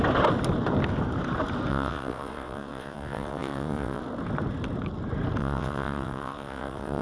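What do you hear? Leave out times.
Mountain bike rolling fast down a dry dirt trail: tyres rumbling and crunching over loose dirt, with rattles and clicks from the bike and wind buffeting the microphone.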